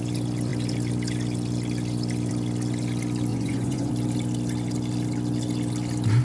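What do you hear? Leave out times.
Aquarium hang-on-back filter running: a steady electric hum from its pump, with water pouring and splashing from its outflow into the tub.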